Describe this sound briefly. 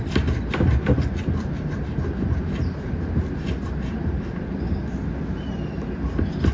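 A coin scratching the coating off a scratch-off lottery ticket.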